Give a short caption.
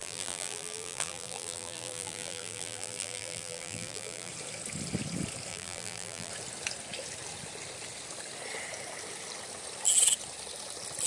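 Water trickling and running steadily.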